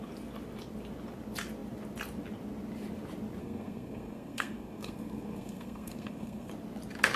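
A person chewing food close to the microphone: faint wet mouth clicks and smacks, with a sharper click a little past halfway and another near the end.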